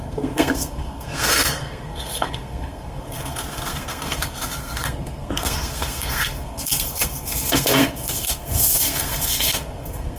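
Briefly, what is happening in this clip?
Scissors snipping a paper watercolour sticker piece, a series of short snips with paper rustling and handling between them.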